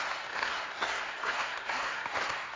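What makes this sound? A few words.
applause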